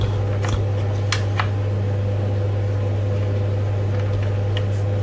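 A few light clicks and taps of a screwdriver and fingers on the plastic chassis of an RC truck, the sharpest about one and a half seconds in and a couple more near the end, over a steady low electrical hum.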